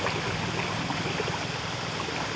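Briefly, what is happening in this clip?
Steady seaside ambience of wind and gentle water, with a few faint clicks.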